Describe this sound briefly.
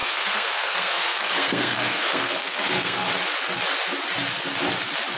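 Cooked rice sizzling in hot oil and cumin seeds in a non-stick kadhai, a steady frying hiss, while a wooden spatula stirs and turns it with soft, irregular scraping knocks.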